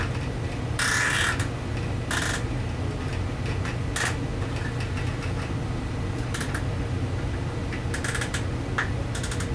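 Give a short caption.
Short, irregular scraping and rustling sounds of a clear plastic tube and its fittings being handled.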